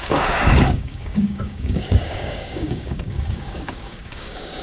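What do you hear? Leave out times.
Scattered knocks and scrapes of a live mud crab being handled and tied with string on a boat's deck.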